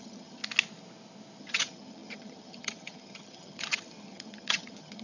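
Stickerless plastic 3x3 Rubik's cube being turned by hand, its layers clacking as each turn snaps into place: short, separate clicks about once a second.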